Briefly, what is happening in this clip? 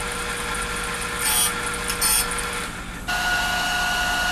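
Disc sander running, with three short grinding hisses as a small steel square nut held in pliers is touched to the abrasive disc.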